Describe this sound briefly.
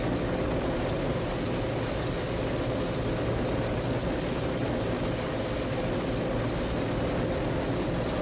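John Deere 4400 combine running steadily while cutting soybeans, its engine and threshing and header drives making one constant hum with a steady whine over it.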